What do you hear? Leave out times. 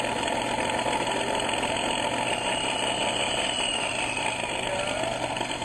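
A steady engine drone that starts abruptly and holds at an even level, without breaks.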